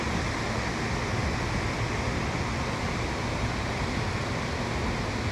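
Steady, even rush of water pouring down a dam wall, with a faint low drone under it.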